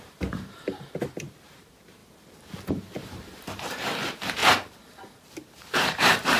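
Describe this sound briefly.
Footsteps knocking and scraping over an icy, slippery rock floor.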